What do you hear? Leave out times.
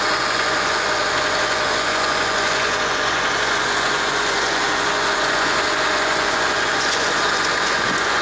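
Cat M315D wheeled excavator's diesel engine idling steadily, with a steady whine over it.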